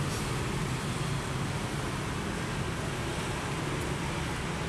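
Steady street traffic noise: a constant low rumble of passing vehicles with no let-up.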